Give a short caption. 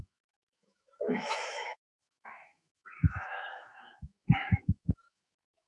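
A person breathing hard in a few short, noisy exhales, mixed with several soft, low thumps of body movement, while pressing a massage ball into the shoulder.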